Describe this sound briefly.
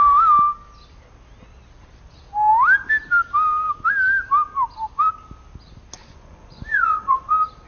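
A person whistling a tune loudly: four short phrases of sliding and stepping notes with pauses between them.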